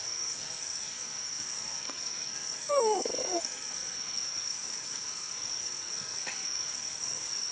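Rainforest insect chorus, a steady high-pitched buzz at two pitches. About two and a half seconds in, a brief falling call cuts across it.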